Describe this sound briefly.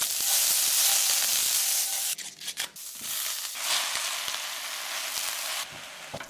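Tofu strips sizzling in hot olive oil in a frying pan.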